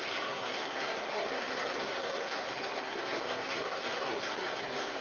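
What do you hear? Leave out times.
Harbor Freight 4x6 metal-cutting bandsaw running steadily on slow speed, with a low motor hum under the rasp of the blade rubbing on the stock. The blade is barely cutting.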